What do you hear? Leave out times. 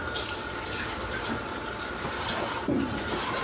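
Water running steadily from a tap.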